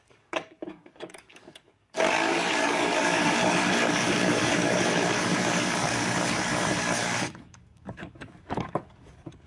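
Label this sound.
cordless ratchet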